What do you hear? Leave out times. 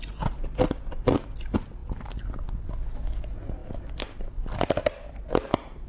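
Close-up crunching and chewing of matcha ice.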